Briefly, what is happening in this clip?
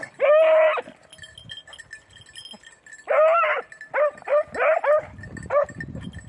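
Beagles baying on hare scent in short, pitch-bending calls.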